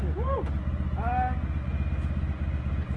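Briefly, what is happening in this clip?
Motorcycle engine idling steadily, with faint distant voices over it.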